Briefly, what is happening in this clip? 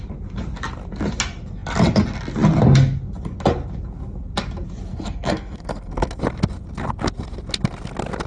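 Handling noise of a rubber tire inner tube being stretched and worked around a stainless steel pot's rim and handles: irregular rubbing, scuffing and light knocks on the metal.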